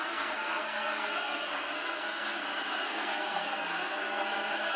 Sound effects > Vehicles
tram driving by5
Sound of a a tram drive by in Hervanta in December. Captured with the built-in microphone of the OnePlus Nord 4.
field-recording, track, traffic, tram